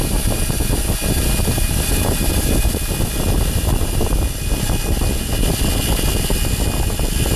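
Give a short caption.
Sieg KX3 CNC milling machine cutting an aluminium part with a small end mill: steady spindle motor whine with several high tones over a dense low rumble, running without pause as the cut goes on.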